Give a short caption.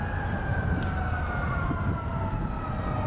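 Several emergency-vehicle sirens wailing at once, each pitch slowly rising and falling so that the tones cross one another.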